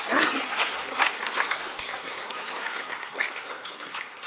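Congregation applauding, the clapping thinning out and fading away.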